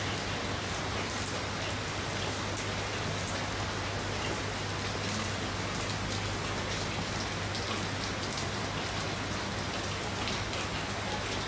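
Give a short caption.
Steady rain falling on a wet street and roof, with nearby drops ticking sharply now and then.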